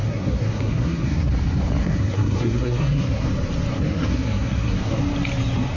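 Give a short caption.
Kobelco SK200 crawler excavator's diesel engine running steadily as it digs out brush, its pitch shifting slightly with the load.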